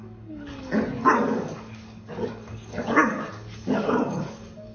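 A dog barking in play, several short barks about a second apart, over a steady low hum.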